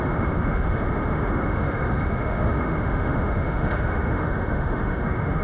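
Brushless motor and propeller of an FPV plane in flight, whining steadily with slight shifts in pitch, under heavy wind rush across the onboard camera's microphone.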